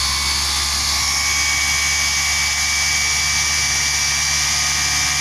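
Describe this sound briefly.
Treadmill DC motor running at full speed on rectified mains, current-limited by a series 200 W bulb, giving a steady high-pitched whine. This is the sound of a healthy motor.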